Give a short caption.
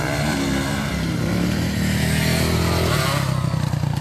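Enduro dirt bikes racing on a dirt course, their engines revving up and down in pitch as they ride past, louder and quieter in turn.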